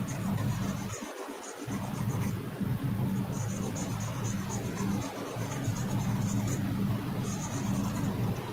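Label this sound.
pencil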